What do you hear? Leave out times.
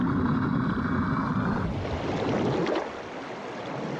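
Water rushing and splashing around a small submersible as it moves through the water and breaks the surface.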